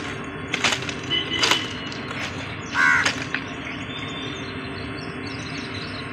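Outdoor ambience beside the railway track: a steady low hum and noise, a few sharp knocks about a half and one and a half seconds in, and a short bird call about two and a half seconds in.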